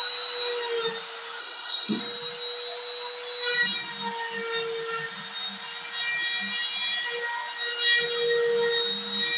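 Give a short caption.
Trim router spindle of a homemade CNC router running with a steady high whine while its bit carves an MDF panel, with a lower grinding sound that comes and goes as the cut goes on.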